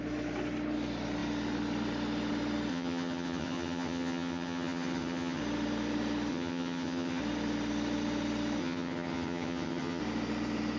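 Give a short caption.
Hyundai mini excavator's diesel engine running steadily while its bucket digs through gravel and rocky soil.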